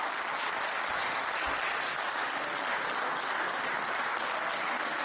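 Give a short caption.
Crowd of spectators applauding, breaking out all at once and holding steady and loud.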